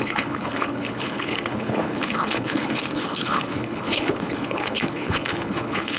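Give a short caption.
Close-miked chewing of smoked pork and rice.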